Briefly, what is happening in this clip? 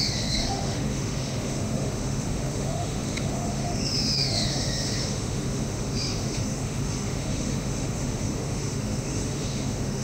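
Outdoor ambience of insects trilling steadily.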